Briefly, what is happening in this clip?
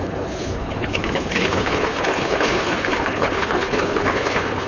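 Steel chain being pulled out of a plastic bucket and dragged across a concrete floor.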